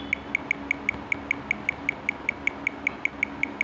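A rapid, even series of short high-pitched ticks, about five a second, over a low steady hum.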